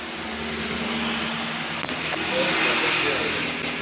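Street noise with traffic, growing louder over the first second, with faint background voices and a sharp click about two seconds in.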